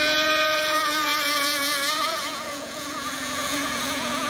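Scale RC racing hydroplane's engine running near full speed as the boat laps the course, a high buzzing whine that wavers up and down in pitch.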